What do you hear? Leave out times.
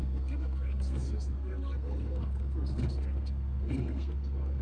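Steady low road rumble and tyre noise inside a car travelling at highway speed on wet pavement, with an indistinct voice-like sound underneath.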